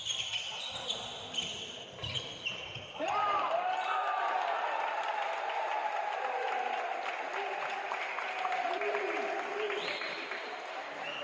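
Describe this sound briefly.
Badminton doubles rally.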